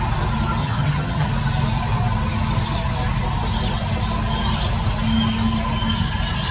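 Outdoor ambience: a steady low rumble with a few faint, short high chirps.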